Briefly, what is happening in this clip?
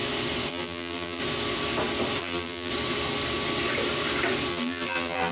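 Kitchen sink tap running while a couple of dishes are washed by hand, with scattered clinks and knocks of the dishes.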